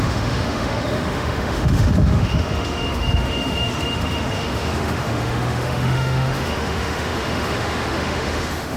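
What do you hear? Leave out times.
Road traffic heard from a moving bicycle: a steady rumble of passing vehicles.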